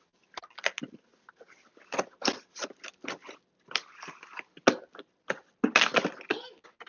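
Cardboard shipping box being handled and shifted on a granite countertop: irregular crackles, scrapes and light knocks, thickest about two and five and a half seconds in.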